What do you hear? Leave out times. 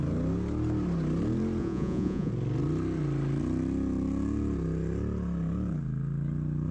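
Polaris RZR Turbo side-by-side engine revving up and down over and over.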